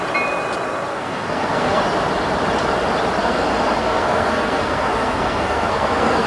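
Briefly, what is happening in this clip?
CSX SD70MACe diesel-electric locomotive, with an ES44AH trailing, approaching at low speed: a steady rumble of diesel engines and wheels on rail that grows gradually louder as the units draw near.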